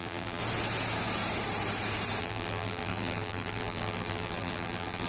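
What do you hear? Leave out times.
Tractor-driven hammer mill running steadily as it grinds hay, a loud, even machine noise with the tractor's engine humming low underneath.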